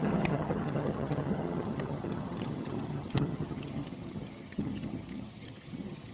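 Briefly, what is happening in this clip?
Thunder rumbling over steady rain.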